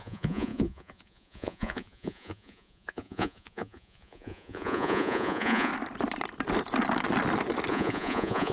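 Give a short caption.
Groundbait being handled for feeder fishing: a few scattered knocks.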